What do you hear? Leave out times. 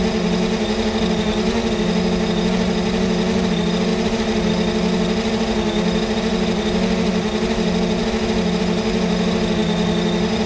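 3DR Solo quadcopter's four electric motors and propellers running steadily in flight, a loud, even hum with a constant pitch, picked up close by the camera mounted on the drone.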